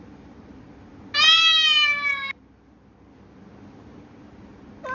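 Cat meowing: one long meow about one and a half seconds in, sliding slightly down in pitch, then a shorter, quieter meow beginning near the end.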